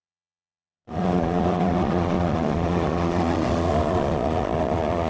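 Car driving at road speed: steady engine and tyre noise with a low hum. It cuts in abruptly out of dead silence about half a second in.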